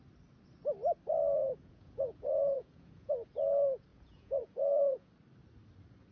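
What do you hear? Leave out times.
Dove cooing.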